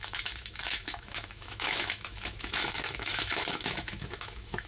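Foil wrapper of a Pokémon Scarlet & Violet booster pack being torn open and crinkled in the hands as the cards are pulled out: a run of crinkling rustles, loudest about one and a half to three and a half seconds in.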